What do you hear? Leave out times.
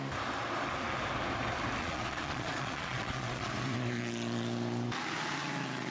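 Rally cars on a tarmac special stage accelerating hard past the roadside, engines revving up and dropping back with each quick upshift. The sound switches abruptly several times as one car's pass gives way to another's.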